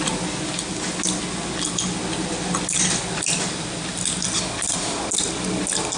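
A person chewing a bite of kousa dogwood fruit skin with the mouth closed: faint, irregular wet clicks and crunches, about one every half-second to second, over a low steady room hum. The skin is leathery, sandy and gritty.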